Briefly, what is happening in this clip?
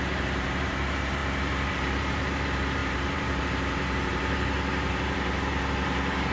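Scania P92H truck's six-cylinder diesel engine idling steadily.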